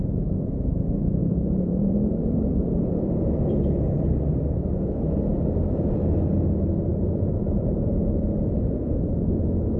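Steady low rumble of a moving vehicle's engine and road noise, picked up by a camera mounted on the vehicle, with a faint engine tone that rises a little about two seconds in.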